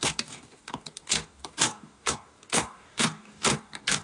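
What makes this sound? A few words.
slime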